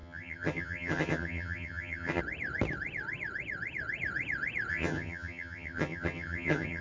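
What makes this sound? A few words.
fireworks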